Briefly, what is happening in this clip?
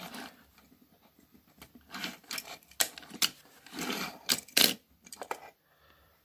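Die-cast toy cars being handled on a wooden table: bursts of clicks, taps and small rattles as they are picked up, turned over and set back down, with short pauses between.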